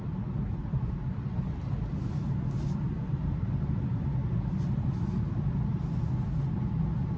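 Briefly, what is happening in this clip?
Steady low cabin rumble of a 2021 BMW 530i xDrive cruising at highway speed, road noise and engine heard from inside the car.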